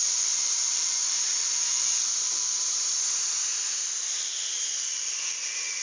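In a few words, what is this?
circular saw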